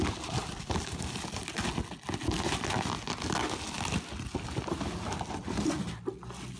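Packing material, plastic bubble wrap and crumpled paper, crinkling and rustling as it is handled and pulled out of a cardboard box, with one sharper, louder crackle a little before the middle.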